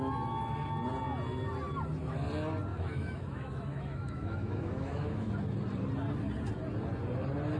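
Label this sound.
race car engines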